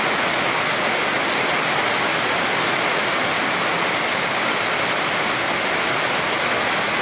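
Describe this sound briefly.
Steady rainfall, an even, unbroken hiss.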